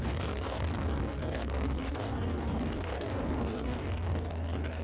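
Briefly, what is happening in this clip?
MerCruiser V8 engines of a Cougar 33 powerboat running loud and steady just after starting, out of the water on the trailer with the stern drives in buckets of water.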